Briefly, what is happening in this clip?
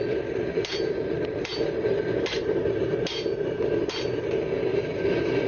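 Hand-hammer blows on red-hot leaf-spring steel worked over a splined shaft on an anvil.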